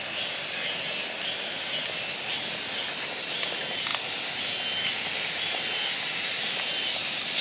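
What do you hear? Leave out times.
Insects chirring.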